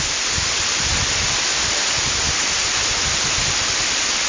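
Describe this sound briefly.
Tall waterfall pouring down a sheer rock cliff: a steady, hissing rush of falling water and spray.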